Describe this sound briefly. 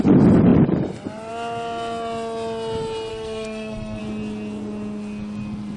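Large electric RC model airplane with a Plettenberg Predator brushless motor and 24x12 propeller, flying.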